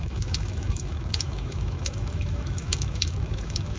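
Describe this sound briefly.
Wood campfire crackling, with frequent irregular sharp pops and snaps over a steady low rumble.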